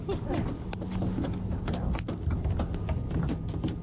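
Irregular clicks and knocks of handling on a fibreglass boat deck over a steady low hum.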